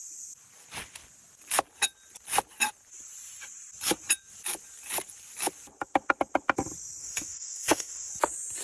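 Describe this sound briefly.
Cleaver-style knife chopping on a wooden cutting board: single heavy chops through raw chicken.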